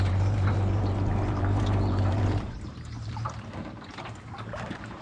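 Small boat motor running with a steady low hum, which cuts out about two and a half seconds in. Water splashing and trickling follows.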